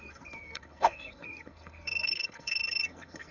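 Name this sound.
telephone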